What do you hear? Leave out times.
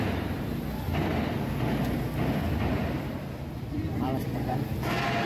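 A heavy cleaver chopping a fresh tuna loin into steaks, each stroke striking through to the wooden chopping block.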